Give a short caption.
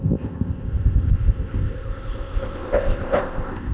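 City street traffic.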